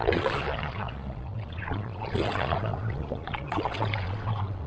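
Kayak paddle strokes: the blades dipping into the river, with irregular splashing and dripping water, over a steady low hum.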